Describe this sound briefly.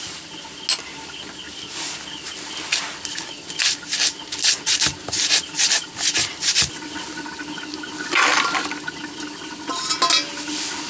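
A round hand stone worked against a flat stone grinding slab (Nepali lohoro and silauto) to grind dry spices.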